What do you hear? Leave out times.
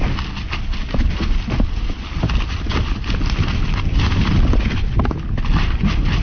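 Mountain bike descending a rocky dirt trail: tyres crunching over stones, the bike rattling with frequent sharp knocks, and a low rumble of wind on the microphone.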